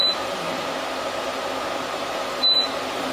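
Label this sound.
laser machine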